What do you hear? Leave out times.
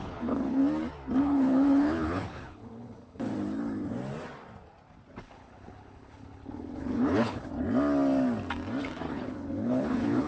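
Dirt bike engine revving in repeated bursts on a muddy trail, its pitch rising and falling with the throttle, with quieter stretches between the bursts.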